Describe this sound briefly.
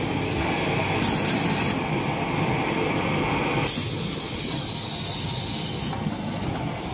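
Toilet paper and kitchen towel production line machinery running steadily and loudly.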